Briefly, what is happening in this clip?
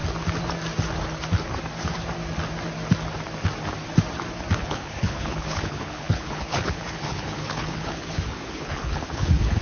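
Footsteps of a walker at a steady pace on a dry grass-and-dirt track, over a faint steady low hum.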